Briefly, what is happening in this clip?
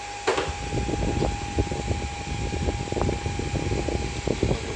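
A 12 V 500 W power inverter running with no load, giving a steady high-pitched electrical whine.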